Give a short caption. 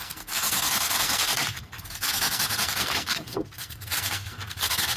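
Hacksaw cutting through blocks of polystyrene foam.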